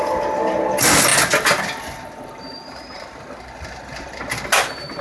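GW-50 electric rebar bending machine humming steadily as its turntable bends a steel bar; the hum stops about half a second in with a loud metallic clatter. Two more sharp metal clanks near the end as the bent bar is handled on the machine.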